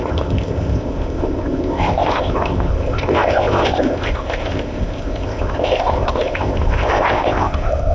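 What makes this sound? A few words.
RC car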